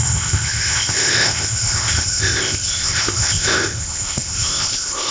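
Steady high-pitched chorus of insects, with a low rumble of wind on the microphone and faint scattered ticks of footsteps from walking.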